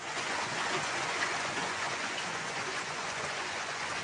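Steady rain falling, an even hiss that starts after a brief silent gap near the start.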